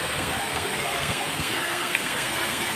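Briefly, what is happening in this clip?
A steady rush of running water, with faint voices now and then.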